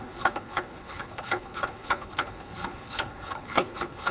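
Small ratcheting wrench clicking as a brake line bracket bolt on the strut is turned down, a quick, uneven run of ticks, about four to five a second.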